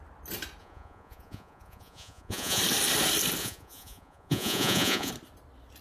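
A small power tool whirring in two bursts of about a second each, one second apart.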